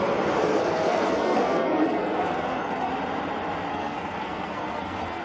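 Keisei 3600-series commuter train pulling out of an underground station: a steady rumble of wheels and running gear, with a faint motor hum, slowly fading as the train goes off into the tunnel.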